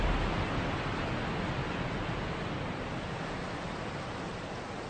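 A waterfall rushing: an even, hissing noise with no engine or propeller tone in it, fading gradually away.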